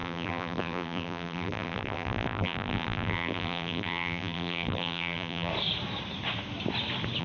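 Small birds chirping faintly in the background, with a quick cluster of sharp clattering knocks about one and a half to three seconds in and a single sharp click about four and a half seconds in.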